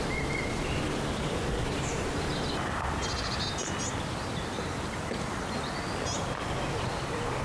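Woodland ambience: scattered short calls, chirps and a brief trill from small songbirds over a faint steady hiss, with a few sharp clicks in the middle.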